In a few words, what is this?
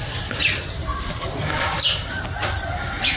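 bird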